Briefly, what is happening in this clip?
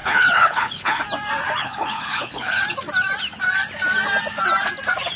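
A flock of heritage chickens clucking at feeding time, many short calls overlapping without a break.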